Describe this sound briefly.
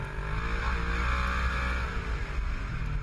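Side-by-side off-road vehicle's engine running under load, its revs climbing and dropping again and again as the throttle is worked on a dirt track, over a steady rush of wind and drivetrain noise. A few sharp knocks cut through.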